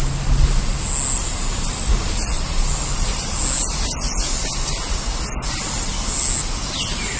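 Steady outdoor background noise with a low rumble. A few short, falling bird chirps come near the end.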